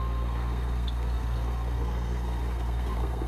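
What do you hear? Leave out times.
Small Komatsu D21P crawler dozer's diesel engine running as the machine travels.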